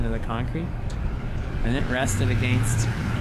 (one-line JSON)
{"title": "East Village, Calgary, AB, Canada - Shovel Art Installation", "date": "2012-04-09 19:54:00", "description": "This is my Village\nTomas Jonsson", "latitude": "51.05", "longitude": "-114.05", "altitude": "1042", "timezone": "America/Edmonton"}